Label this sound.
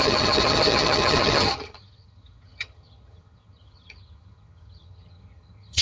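outboard motor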